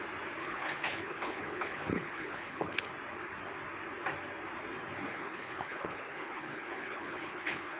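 Gathered satin fabric being handled and shifted at a sewing machine, with soft rustling and a few light clicks (one sharp click about two and a half seconds in) over a steady background hum.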